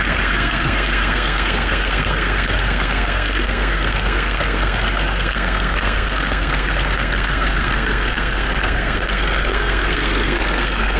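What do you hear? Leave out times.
Märklin H0 model trains running on the layout: a steady rolling rattle of small metal wheels on the track with electric motor whir.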